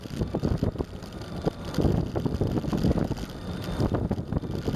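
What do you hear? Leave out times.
Eglide electric skateboard rolling at speed: wheels rumbling over pavement under wind buffeting the microphone in uneven gusts, with a faint whine rising and falling.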